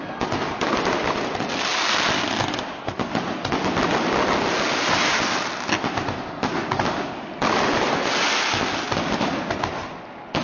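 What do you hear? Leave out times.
Aerial fireworks shells bursting overhead in a dense, continuous barrage of overlapping bangs and crackling.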